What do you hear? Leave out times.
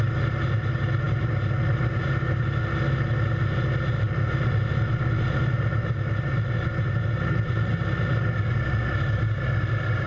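Triumph Thunderbird Storm's parallel-twin engine running at a steady cruising speed, mixed with the rush of wind past the bike.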